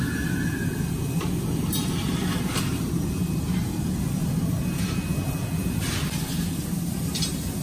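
Steady low roar of the glass furnaces in a hot-glass workshop, with a few light clicks from tools and movement.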